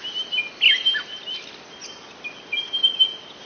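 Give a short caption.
Australian bush birds calling. A steady run of short, high chirps at one pitch goes on throughout, and over it other birds give quick downward-slurred calls and rapid rattling trills that come and go.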